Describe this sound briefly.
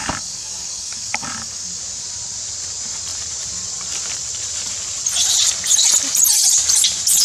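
Steady high drone of forest insects.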